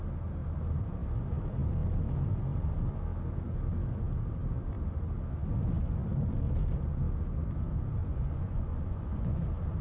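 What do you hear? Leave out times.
Driving noise heard from inside a car's cabin: a steady low engine and tyre rumble, swelling louder a few times.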